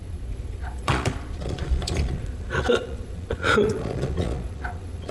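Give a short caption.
A young man's short bursts of laughter, a few separate ones.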